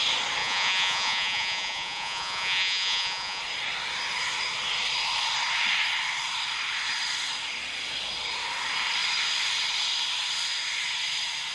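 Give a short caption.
Eurofighter Typhoon's twin Eurojet EJ200 turbofan engines running on the ground at low power.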